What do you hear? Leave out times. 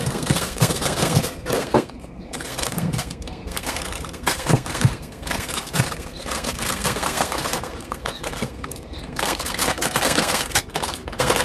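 Irregular clattering and knocking of packaged groceries and plastic organizer boxes being handled and set down on cupboard shelves, with many sharp clicks and knocks and noisy handling sound between them.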